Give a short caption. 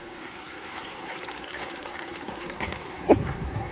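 Ducks dabbling in a pool of icy slush.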